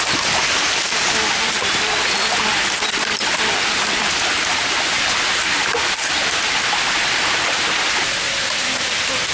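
Banana stems being handled and their sheaths peeled apart by hand: scattered crackles and snaps of wet plant fibre, with one sharp snap about six seconds in, over a steady rain-like hiss.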